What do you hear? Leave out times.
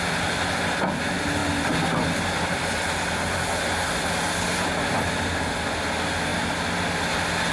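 Large Hitachi hydraulic excavator's diesel engine running steadily under digging load, with a few short knocks.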